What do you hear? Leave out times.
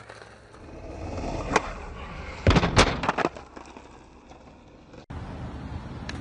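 Skateboard wheels rolling on pavement, broken by sharp clacks of the board striking the ground.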